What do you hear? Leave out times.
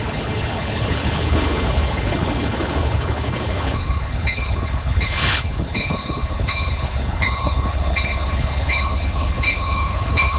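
Intermodal freight train cars rolling past, with wheel squeal and rail clatter.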